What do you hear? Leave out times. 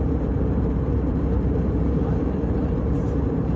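Airliner cabin noise in flight: a steady, unbroken drone of engines and airflow heard from inside the cabin.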